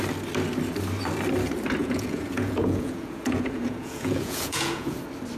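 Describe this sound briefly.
Wooden ship's wheel being turned by hand, its hub giving off irregular clicks and knocks.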